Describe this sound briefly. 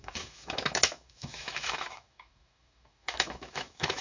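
Folded paper instruction leaflet rustling and crinkling as it is unfolded and handled, in irregular spells with sharp crackles and brief pauses.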